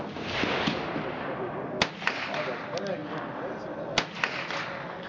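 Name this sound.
rifle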